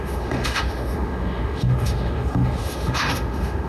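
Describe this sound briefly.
Plastic dough scraper cutting through soft bread dough and pressing down onto a glass tabletop: faint soft thumps in pairs and a few short sharp clicks.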